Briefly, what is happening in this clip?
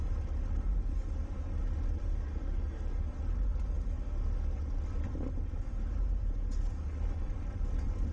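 Small towboat's engine running steadily under load while towing, heard as a low rumble with wind and water noise.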